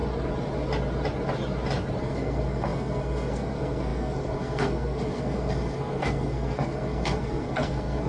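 Meat masher tapping and scraping against a nonstick skillet as ground pork is broken up: irregular clicks and knocks, the loudest about six seconds in. A steady low hum runs underneath.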